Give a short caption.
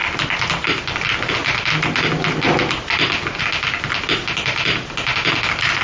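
Continuous fast typing on a compact mechanical keyboard: a steady stream of key clicks.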